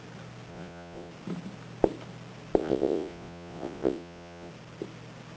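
A kitten batting and pouncing on a small bouncy ball on a wooden floor: a scatter of sharp knocks and taps, with a quick run of four around two and a half seconds in, over a steady low hum.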